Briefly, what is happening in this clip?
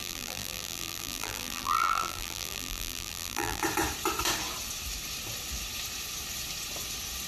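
Onions frying in a steel pot, a steady sizzling hiss.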